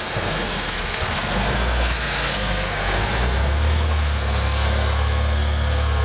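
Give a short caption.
Car engine running while cola foam sprays and spatters out of the exhaust pipe.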